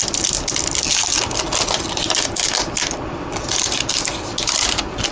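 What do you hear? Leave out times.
Crinkling and crackling of a trading card pack's foil wrapper being handled, with quick clicks and snaps of cards being flicked through by hand.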